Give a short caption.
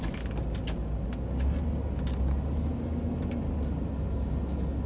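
Car heard from inside the cabin while driving slowly.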